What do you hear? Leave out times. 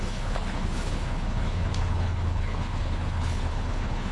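Concrete mixer truck's diesel engine running steadily.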